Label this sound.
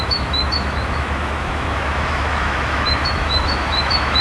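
diesel locomotive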